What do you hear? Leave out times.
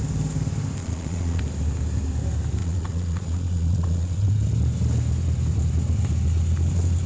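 Several race car engines running in a holding queue, with low engine notes that rise and fall as throttles are blipped.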